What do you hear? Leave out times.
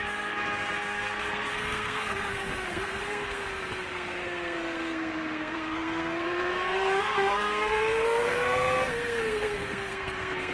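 Kawasaki ZXR400's inline-four engine at racing speed, heard from the bike itself.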